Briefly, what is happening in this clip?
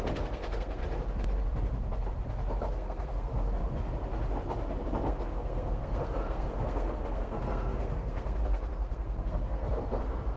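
Vale of Rheidol narrow-gauge steam train carriages running along the line, heard from on board: a steady rumble and rattle of wheels on the rails.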